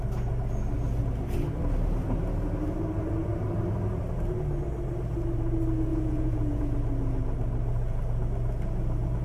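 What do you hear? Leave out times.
Isuzu Erga QKG-LV234L3 city bus heard from inside the cabin with the windows open: its diesel engine runs steadily.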